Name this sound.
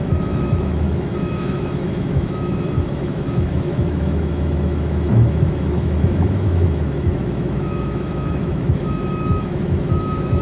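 backup alarm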